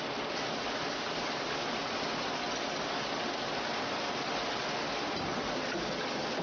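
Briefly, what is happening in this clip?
Six-spindle Cone automatic lathe running under cut, a steady, dense mechanical noise with cutting oil splashing over the tooling.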